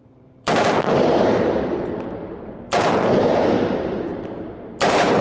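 Caracal 816 5.56 mm gas-piston rifle firing three short full-auto bursts, about two seconds apart, at a cyclic rate slower than an HK416's. Each burst rings on and dies away slowly in the indoor range.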